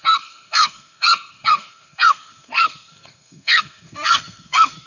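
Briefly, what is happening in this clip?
A dog barking.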